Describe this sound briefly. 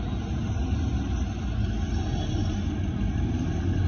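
Steady low rumble of background noise.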